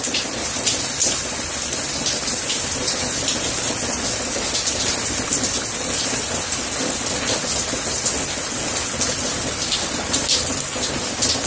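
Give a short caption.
Ribs and lump charcoal sizzling on the grate of a Big Green Egg kamado grill: a steady hiss full of small crackles and pops.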